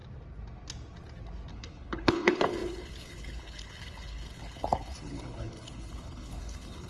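Dirty engine oil and turpentine flush pouring from a Yamaha R15's sump drain hole into a plastic measuring jug, a steady splashing stream. It starts after a few sharp clicks about two seconds in, as the drain bolt comes out.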